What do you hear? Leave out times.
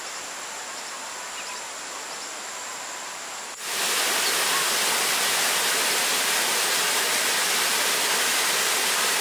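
A waterfall pours over a rock ledge into a pool, making a steady rushing of water.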